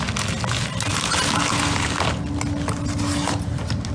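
Plastic courier mailer crinkling and rustling as it is opened and handled and a cardboard box is slid out of it. The crinkling is dense for about two seconds, then thins to a few scattered crackles.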